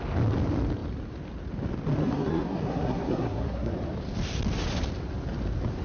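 Heavy wind buffeting on a phone's microphone held out on a moving motorcycle, with the low rumble of the ride underneath and a brief hiss about four and a half seconds in.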